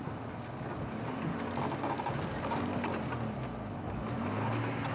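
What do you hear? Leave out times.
Game-drive vehicle engine running at low speed as it creeps off-road through bush, its pitch rising and falling gently with the throttle. Scattered knocks and clicks sound over it.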